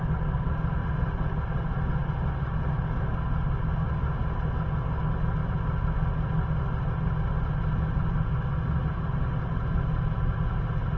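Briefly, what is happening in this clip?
Ford Bronco engine idling steadily, heard through the vehicle's hood.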